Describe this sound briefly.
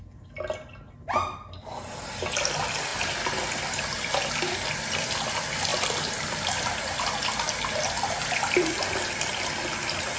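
Small splashes and drips of bath water for most of the stretch.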